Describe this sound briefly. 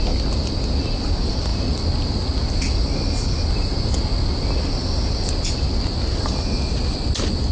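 Crickets chirping in a steady high-pitched trill, with scattered sharp clicks.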